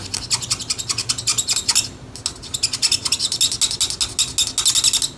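Stampin' Blends alcohol marker scratching across cardstock in quick back-and-forth colouring strokes. The strokes come in two runs with a short pause about one and a half seconds in.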